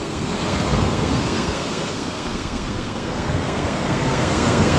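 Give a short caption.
Sea waves breaking and washing back on a shingle beach.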